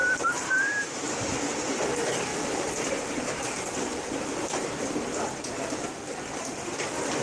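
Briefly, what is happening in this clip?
Steady rain falling.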